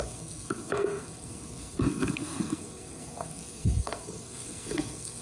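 A series of irregular light knocks and clicks, the loudest about two seconds in.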